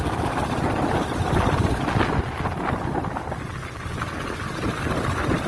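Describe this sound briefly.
Royal Enfield Standard 350's single-cylinder engine and exhaust running as the motorcycle is ridden slowly.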